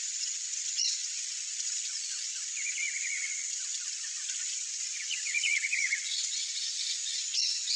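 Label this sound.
birds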